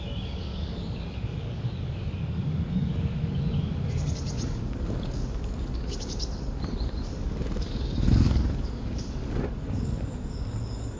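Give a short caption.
Woodland ambience with several small songbirds calling: short high chirps and a few rapid trills scattered throughout.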